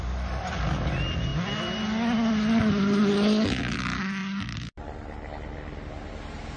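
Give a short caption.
Rally cars passing at speed one after another, their engines revving high and dropping sharply at each gear change, in about three separate passes.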